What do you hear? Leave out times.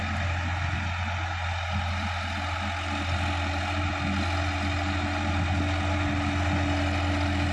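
Sonalika DI-50 RX tractor's diesel engine running steadily under load as it drives a rotary tiller through the soil. It grows louder as the tractor comes close.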